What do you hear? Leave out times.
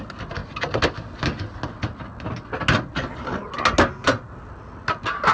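Galvanized sheet-metal panel of a Mission Multi-Pitch evaporative cooler roof jack being lifted and worked loose by hand.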